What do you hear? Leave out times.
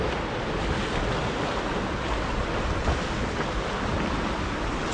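Choppy sea washing against a concrete waterfront, with wind rumbling on the microphone; steady.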